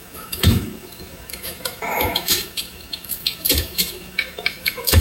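Mostly quiet, with a few faint clicks and a brief scrape as a small tool cuts the tape holding the cable to a laptop battery, then one louder knock near the end.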